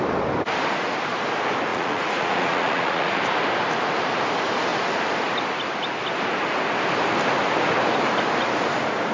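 Ocean surf washing onto a beach: a steady rush of breaking waves that swells a little about six and a half seconds in.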